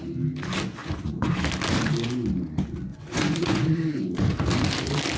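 Plastic stretch-wrap and cardboard packaging being pulled and handled: irregular rustling with scattered sharp knocks and cracks, the loudest about four seconds in.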